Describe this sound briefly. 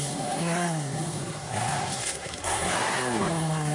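Off-road racing buggy's engine revving hard again and again.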